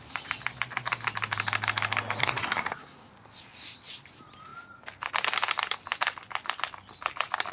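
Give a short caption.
A shaker bottle of pastrami rub being shaken over a piece of meat: dry rub rattling inside it in three spells of quick shakes.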